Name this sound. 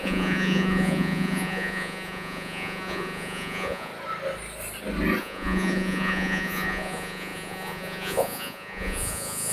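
excavator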